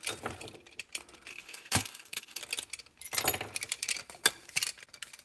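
Plastic and metal parts of a headphone headband clicking and rattling in the hands as it is worked apart, with rustling handling noise between several sharp clicks; the loudest come about two, three and a half and four and a half seconds in.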